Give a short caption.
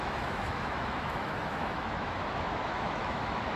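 Steady hum of distant road traffic.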